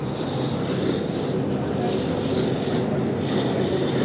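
Electric masala grinding mill running steadily at full speed while ground masala is scraped by hand out of its steel outlet chute, with a brief brighter scrape now and then.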